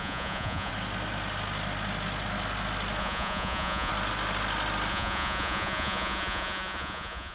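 Kubota utility tractor's diesel engine running steadily, dying away near the end.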